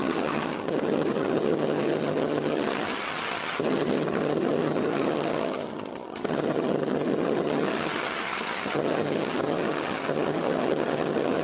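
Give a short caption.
A cake firework firing a continuous barrage: launches and shell bursts follow each other in quick succession with hardly a pause.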